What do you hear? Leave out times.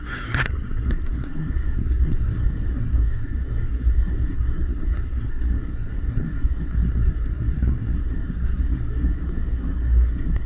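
Steady low rumble of a jet airliner's cabin in flight on approach to landing: engine and airflow noise heard from a window seat.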